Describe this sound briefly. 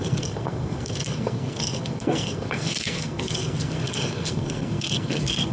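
Fresh herbs and spinach being picked over by hand.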